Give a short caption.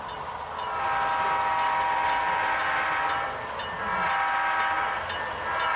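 Train horn sounding the grade-crossing signal: two long blasts, one short, one long.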